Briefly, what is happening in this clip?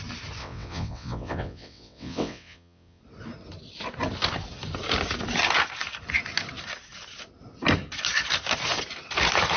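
Paper being rubbed and scraped by hand during paper-craft work, in irregular strokes with short pauses between.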